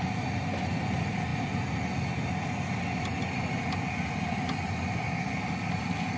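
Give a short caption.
Steady, engine-like mechanical rumble with a light hiss, broken by a few sharp clicks.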